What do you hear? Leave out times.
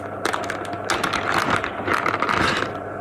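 A clear plastic zip bag of small accessories crinkling and rustling as it is handled, with scattered small clicks and taps.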